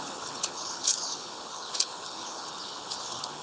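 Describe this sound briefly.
Irregular sharp clicks of a female chaffinch pecking at and cracking sunflower seeds on a wooden feeder tray, with faint short chirps of other birds in the background.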